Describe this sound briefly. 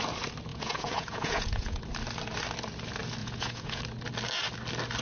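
Grey plastic poly mailer crinkling as it is handled and squeezed.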